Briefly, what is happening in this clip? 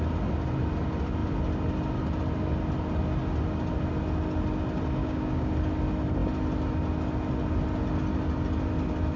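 Volvo B7TL double-decker bus's diesel engine and drivetrain running at road speed, heard from inside the upper deck.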